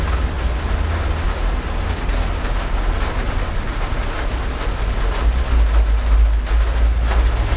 Southern Paarl, Paarl, South Africa - Rain on a tin roof
Stereo microphone under an tin roof over the entrance to the dwelling.
Connected directly to a Sony ICD-UX512F recorder. Un-edited.